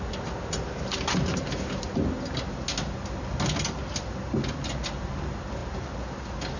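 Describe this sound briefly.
Machine screws being threaded in by hand into the sheet-metal side panel of a vibratory tumbler: scattered small metallic clicks and taps.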